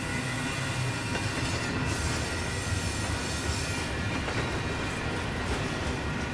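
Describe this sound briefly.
Double-stack container train's well cars rolling past close by.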